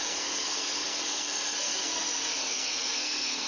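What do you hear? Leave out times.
Portable table saw running steadily.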